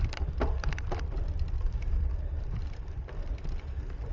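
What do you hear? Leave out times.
Cyclocross bike rattling and clicking over rough ground, with a steady low rumble of wind and ride noise on the microphone.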